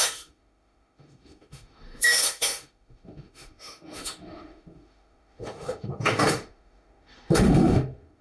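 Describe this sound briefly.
Pots, pans and cutlery clattering at a kitchen sink in a string of separate knocks and clanks.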